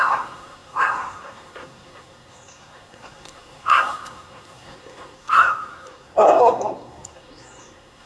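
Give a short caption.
A crow cawing and a golden retriever barking, in short groups of harsh calls.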